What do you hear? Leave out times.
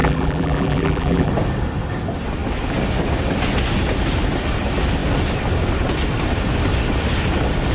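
Passenger train running along the track, with a loud, steady rumble and rush of wheels on rails.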